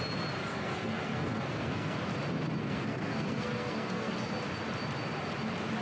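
Steady rumble of city traffic, even throughout with no distinct events standing out.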